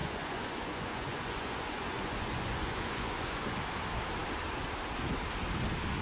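Water rushing out through the sluices of a canal lock as the lock chamber is drained to lower a boat, a steady, even rush.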